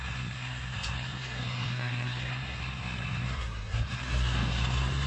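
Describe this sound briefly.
Kubota L-series tractor's diesel engine working as the tractor pushes soil with its front blade, the engine note rising and falling again and again with throttle and load, with a few brief dips.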